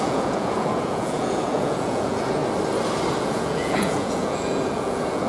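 Steady, even background noise of a large airport terminal hall: a continuous low hum with faint distant voices mixed in, and a brief light click about four seconds in.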